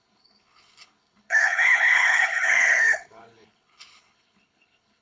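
A rooster crowing once, a single loud call of under two seconds that starts about a second in and trails off at the end.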